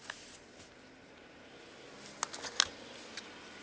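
Trading cards being handled and flipped through by hand, card stock rustling faintly with a few short clicks as the cards' edges knock and slide against each other.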